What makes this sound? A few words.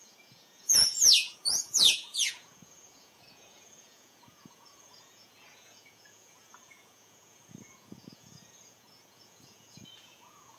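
squirrel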